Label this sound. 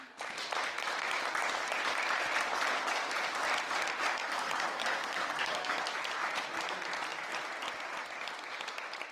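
applause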